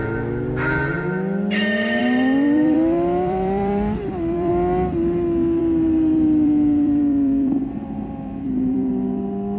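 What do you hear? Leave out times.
BMW S1000RR's inline-four engine accelerating hard.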